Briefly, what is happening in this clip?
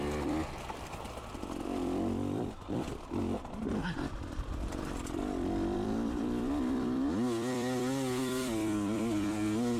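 Two-stroke dirt bike engine revving up and down under constantly changing throttle.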